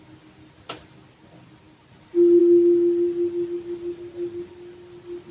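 A single steady ringing tone comes in suddenly about two seconds in and slowly fades with a slight pulsing, after a faint click about half a second in.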